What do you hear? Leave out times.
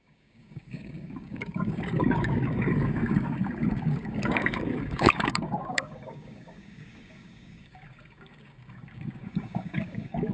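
Scuba breathing through a regulator underwater.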